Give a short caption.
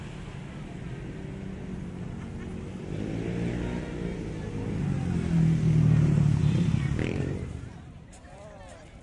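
A motor vehicle engine passing close by.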